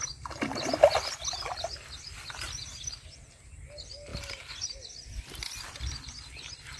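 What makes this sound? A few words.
fish splash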